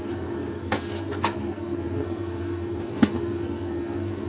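Steady low mechanical hum of a kitchen appliance, with three short sharp clicks about one second, a second and a half, and three seconds in.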